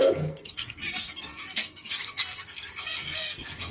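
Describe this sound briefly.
A colony of aviary finches, zebra finches among them, calling.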